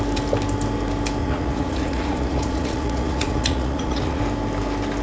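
Wet chopped spinach dropped by hand from a glass bowl into a pot of thick soup: faint soft squishes and a few small clicks over a steady low hum.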